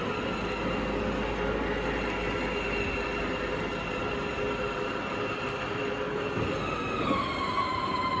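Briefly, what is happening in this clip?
Electric drive motors and gearboxes of a Pilsan battery-powered ride-on toy jeep whining steadily as it drives over a concrete floor.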